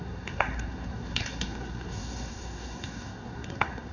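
Aerosol spray paint can hissing in one burst of about a second, starting around two seconds in, as paint is sprayed onto water in a bucket. A few sharp clicks come around it.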